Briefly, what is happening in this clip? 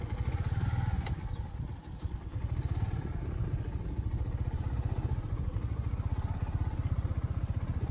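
Motorcycle engine running with a steady low pulsing as the bike rides a rough dirt track.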